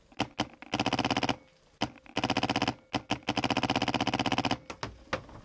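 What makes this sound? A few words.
paintball gun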